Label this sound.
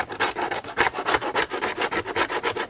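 chisel scraping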